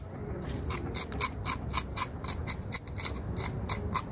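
Knife blade scraping the scales off a small fish, quick rasping strokes at about four to five a second.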